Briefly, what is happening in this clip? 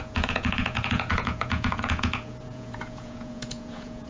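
Typing on a modded GK68XS mechanical keyboard with C3 Kiwi tactile switches, their top and bottom housings lubed with Krytox 205g0 and fitted with Deskeys switch films: fast runs of keystrokes with short breaks.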